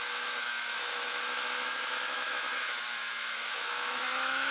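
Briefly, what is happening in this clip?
Suzuki GSX-R 750 K8's inline-four engine heard onboard at speed, its pitch steady.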